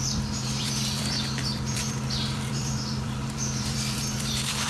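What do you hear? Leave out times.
Dry, gritty chunks of sand-and-cement floor mix being crushed and crumbled by hand: a dense run of sharp crunches and crackles as the chunks break and grit trickles down. A steady low hum runs underneath.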